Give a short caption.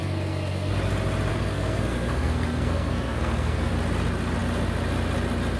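Diesel engine of a small crawler bulldozer running steadily under work.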